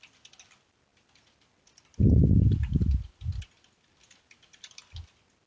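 Fast, light keystrokes on a computer keyboard as a search query is typed. A louder, low rumble lasting about a second comes in about two seconds in, with two brief low thumps after it.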